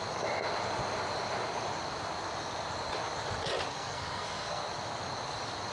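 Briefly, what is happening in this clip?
Insects, likely crickets, singing a steady high continuous note, with a few short clicks and knocks from the foam model plane being handled.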